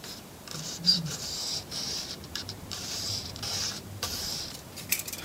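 Pencil drawing a line on a wooden block: a faint scratching in several strokes, followed by a brief louder rustle near the end.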